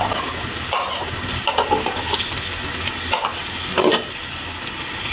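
Steel ladle stirring chopped onions in hot oil in a metal kadhai, knocking and scraping against the pan several times, loudest about four seconds in, over a faint steady sizzle of the frying onions.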